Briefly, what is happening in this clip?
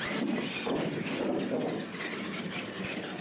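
Brushed-motor RC monster trucks racing on a tile floor: a whine that rises and falls in pitch as they speed up and slow down, with squeals from the tyres and drivetrain.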